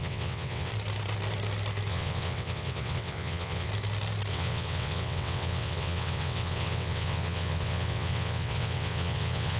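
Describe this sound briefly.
A high-horsepower competition engine, billed as 8000 hp, held at steady high revs during a smoky burnout.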